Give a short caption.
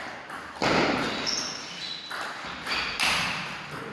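Table tennis rally: the ball clicking off rackets and table in quick succession.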